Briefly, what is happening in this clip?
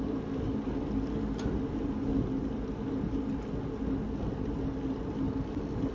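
A vehicle engine running at a steady speed, its hum holding one pitch, over a low rumble of wind and road noise.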